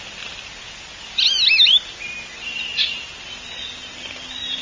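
A songbird's short call of fast looping whistled notes about a second in, then a sharp chip and fainter thin whistles. A faint steady low hum sits underneath.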